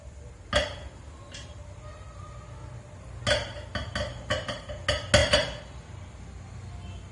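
Stainless-steel mixer jar clinking against glass and metal: one sharp knock about a second in, then a quick run of about eight clinks a couple of seconds later.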